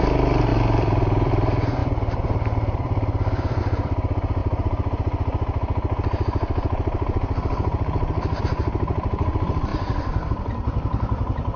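Royal Enfield Himalayan's single-cylinder engine running at low speed as the bike rolls in and pulls up, then idling with an even, steady pulse.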